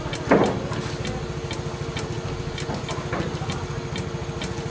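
A small engine idling steadily with a fast, even pulse, with one short louder sound about half a second in.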